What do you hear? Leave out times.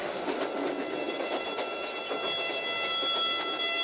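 Passenger train running at speed, heard from inside the carriage.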